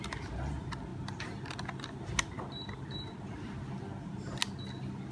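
A string of sharp clicks, the loudest about two and four and a half seconds in, each followed shortly by short high beeps, typical of a Carrier split-type air conditioner's indoor unit beeping to acknowledge its remote. A low steady hum runs underneath.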